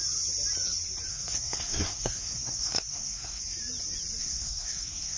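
Steady high-pitched insect drone, with a few clicks and rustles of footsteps through dry grass about one and a half to two and a half seconds in.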